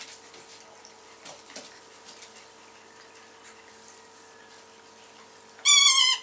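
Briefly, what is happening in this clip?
Labrador puppies at play.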